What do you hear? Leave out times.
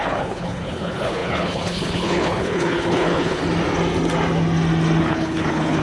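Grumman E-2C Hawkeye's twin Allison T56 turboprop engines and propellers in flight, a steady drone that grows louder while its pitch slowly drops as the aircraft passes.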